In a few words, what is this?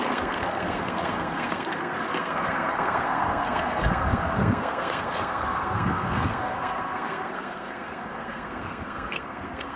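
bird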